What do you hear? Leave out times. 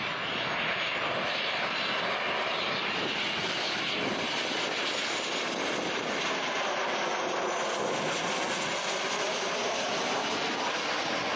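Jet roar of a Southwest Boeing 737's CFM56 turbofans at approach power as the airliner passes low overhead with gear down.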